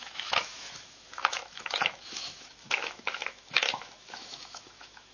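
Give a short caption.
Dog crunching dry kibble in irregular bursts, picking the pieces out from between the knobs of a slow-feeder bowl.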